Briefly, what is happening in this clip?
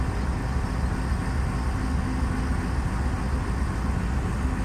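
Outdoor wind buffeting the microphone: a steady, fluttering low rumble.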